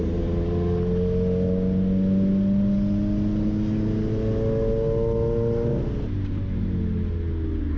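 Straight-piped Subaru WRX's turbocharged flat-four, heard from inside the cabin while driving. The note drops at an upshift right at the start, climbs slowly under acceleration for about six seconds, falls away as the throttle closes, then rises sharply near the end.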